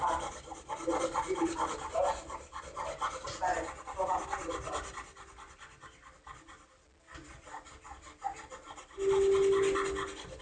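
Colored pencil scratching on paper in quick, light, irregular strokes, stopping a little past halfway. Near the end, a short steady tone sounds for about a second.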